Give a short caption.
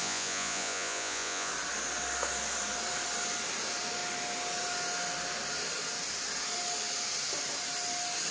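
Corded handheld vacuum cleaner, with an extension stick and floor nozzle, running steadily with a constant whine as it is pushed across a marble floor. There are a couple of brief light knocks.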